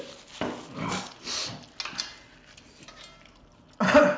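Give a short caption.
People eating curry and chicken with their hands from steel plates.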